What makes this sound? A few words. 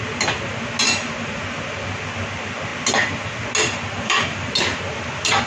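spatula and kadhai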